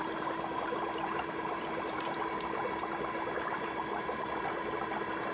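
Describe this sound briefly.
Electric foot spa running: its motor hums steadily while air bubbles fizz and crackle through the soapy foot bath.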